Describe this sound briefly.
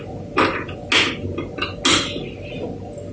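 Plastic clicks and light knocks of RJ45 plugs and Cat5 patch cables being handled and plugged into a small PoE cable splitter: a handful of separate short clicks.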